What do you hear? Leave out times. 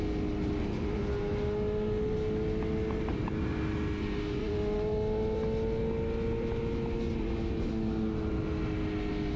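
BMW S1000RR's inline-four engine running at steady highway cruising speed, its pitch drifting gently up and down with small throttle changes, under a heavy rush of wind.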